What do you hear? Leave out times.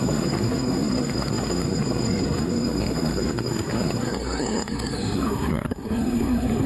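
Wind rushing over an onboard camera on a radio-controlled model glider.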